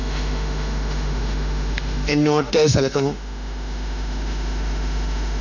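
Steady electrical mains hum with several overtones, running throughout, with a short burst of a voice about two seconds in.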